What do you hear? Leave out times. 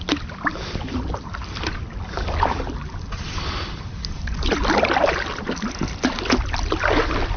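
Wooden canoe paddle stroking through calm water: irregular swishes of the blade with water trickling and dripping off it, and a few sharp knocks.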